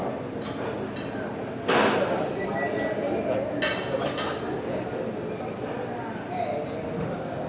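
Busy gym ambience: indistinct voices with metal gym equipment clinking. A loud clank about one and a half seconds in and a sharper clink about two seconds later stand out.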